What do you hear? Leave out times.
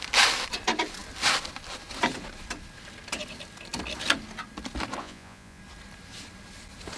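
Rooftop tent on a pickup's canopy being opened by hand: a series of knocks, clunks and clicks from its frame and fittings.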